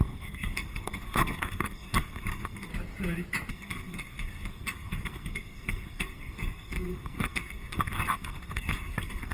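Fists striking a hanging heavy punching bag again and again: a run of dull thuds, the loudest two about a second in.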